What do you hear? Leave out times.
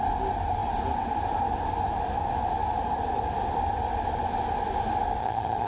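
Doha Metro train running at speed, heard from inside the car: a steady electric whine over a low rumble of the wheels on the rails.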